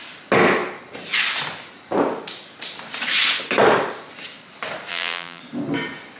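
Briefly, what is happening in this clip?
Kitchen items being handled and set down on a countertop.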